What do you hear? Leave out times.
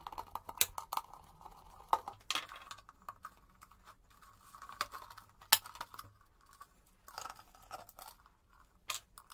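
A screwdriver drives a small screw through a clear plastic tube into the wall of a plastic jar, with many short irregular clicks and scrapes.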